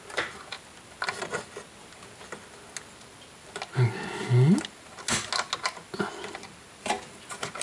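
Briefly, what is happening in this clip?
Scattered small clicks and taps from handling an Intel boxed CPU cooler and twisting its push-pin fasteners, which are stuck.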